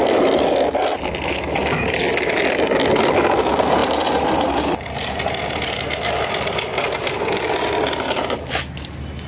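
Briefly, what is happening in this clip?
Plastic toy articulated bus pushed by hand along a concrete wall top.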